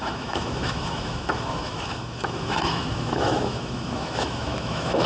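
Books being handled: scattered light taps and knocks with soft paper and cover rustles, a sharper knock about three seconds in and another near the end.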